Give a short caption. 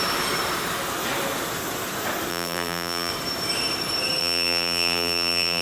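Vintage R1–R9 'Arnine' subway cars running into a station, wheels rumbling and clattering on the rails.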